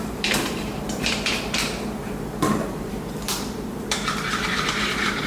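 A measuring spoon clinking against a small cup, with several sharp clinks, then a stretch of stirring near the end.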